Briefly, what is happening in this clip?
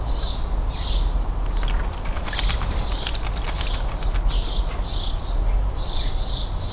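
Young blackbird begging for food.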